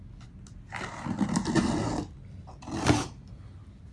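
Scissors slitting the packing tape on a cardboard box: a long rasping cut about a second in, then a shorter, sharper rip near the end.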